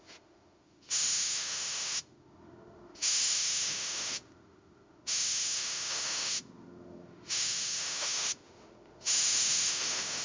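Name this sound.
spray gun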